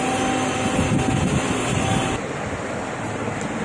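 Steady mechanical room hum with faint handling noise; the hum drops and thins abruptly about two and a half seconds in.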